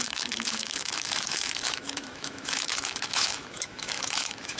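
Wrapper of a hockey trading-card pack crinkling as it is torn open by hand, in irregular crackles, with one sharper, louder crackle near the end.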